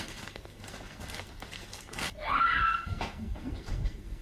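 Domestic cat meowing once, a short call of under a second about two and a half seconds in, with a few low knocks of food being handled at an open fridge.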